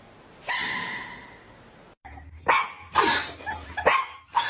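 A dog barks about five times in quick succession, in the second half. Before that there is a single sharp sound that fades away, about half a second in.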